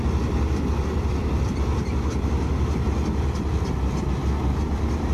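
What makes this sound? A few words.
tractor engine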